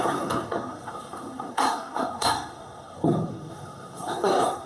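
Cooking pots and lids being handled on a gas stove: about five sharp metal clanks and knocks, each with a brief ring.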